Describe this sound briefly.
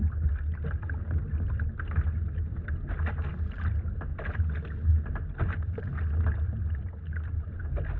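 Wind buffeting the microphone of a camera on a Laser dinghy's deck, a steady heavy rumble, with choppy water slapping and splashing against the hull in many short slaps.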